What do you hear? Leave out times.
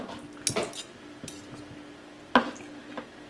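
Metal spoon and fork clinking and scraping against a plate while cutting up food, in a handful of scattered sharp clicks, over a faint steady hum.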